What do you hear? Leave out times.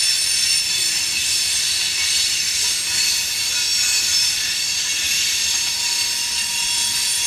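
Loaded rock hopper cars of a freight train rolling through a curve, their wheels squealing in several high, shifting tones over a steady rolling rumble.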